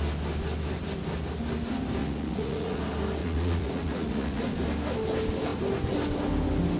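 Paintbrush bristles scrubbing oil paint onto canvas: a continuous run of short, dry, scratchy back-and-forth strokes.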